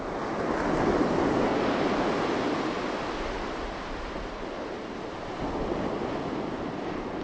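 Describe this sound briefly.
Gentle surf breaking and washing up a sandy beach, rising and falling in slow swells as each wave comes in.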